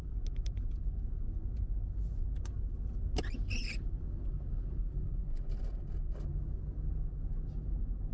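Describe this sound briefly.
A car's road and engine noise heard inside the cabin while it drives along a paved highway: a steady low rumble.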